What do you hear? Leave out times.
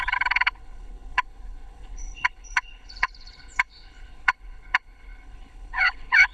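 Hand-held turkey call worked by a hunter imitating a hen.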